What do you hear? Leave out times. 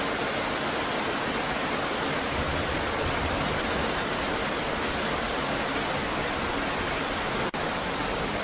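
Steady rain falling and splashing on a wet surface: an even, unbroken hiss of many drops.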